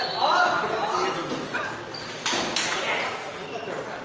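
Table tennis balls knocking off bats and tables in a reverberant hall, with two sharp clicks close together past the middle. Players' voices can be heard through the first second and a half.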